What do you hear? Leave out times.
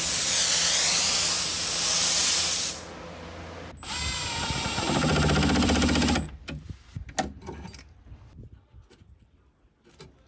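Compressed-air spray gun spraying wood finish onto a pine cabinet.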